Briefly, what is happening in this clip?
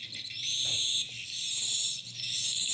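Recorded swiftlet courtship calls played as a lure sound for swiftlet houses through a Piro MW-88 swiftlet sound player and its two horn tweeters.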